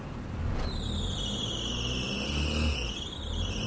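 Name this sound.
drive belt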